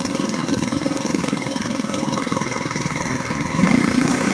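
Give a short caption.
Saito 1.50 single-cylinder four-stroke glow engine on a radio-control Taylorcraft, idling with its propeller turning.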